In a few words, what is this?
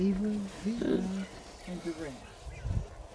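human voice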